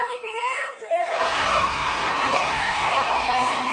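A crowd of children cheering and shouting. After a second or so of a few voices, it breaks out loudly about one and a half seconds in and keeps going.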